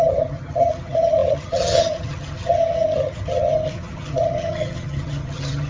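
A dove cooing: a run of about eight short coos, alternating between a higher and a lower pitch, ending about four and a half seconds in. A brief rustle about one and a half seconds in.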